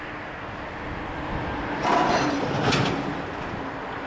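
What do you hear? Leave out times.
Jet engines of a Boeing 767-330(ER) running during its takeoff, heard as a steady noise with a faint hum.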